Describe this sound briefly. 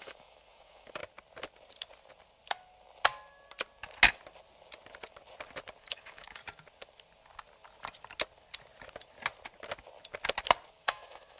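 Switches and buttons on a vintage radio-cassette player clicking irregularly, some clicks much sharper and louder than others.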